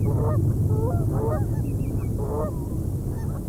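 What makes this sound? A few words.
crane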